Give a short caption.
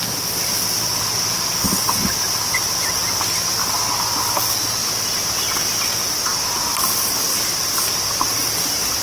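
Steady high-pitched drone of a summer insect chorus in woodland.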